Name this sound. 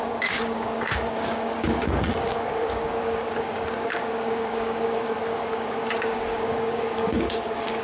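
drill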